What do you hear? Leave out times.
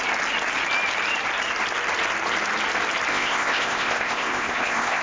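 A large audience applauding steadily, with dense, even clapping throughout.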